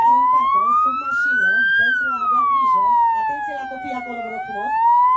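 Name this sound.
police siren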